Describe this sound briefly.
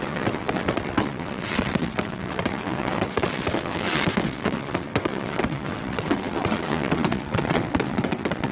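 Fireworks and firecrackers going off without pause.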